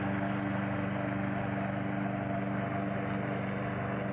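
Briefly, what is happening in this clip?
Evatech robotic ride-free mower's small engine running steadily at a constant speed, its even engine note slowly getting a little quieter as the mower drives away.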